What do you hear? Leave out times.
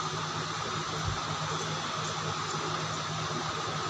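Steady mechanical hum of a running fan-like appliance in a small room.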